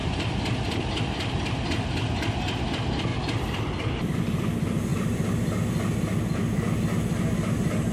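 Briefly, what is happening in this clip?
Pakistan Railways Hitachi PHA-20 diesel-electric locomotive running as the train pulls out, with the wheels clattering over the rail joints.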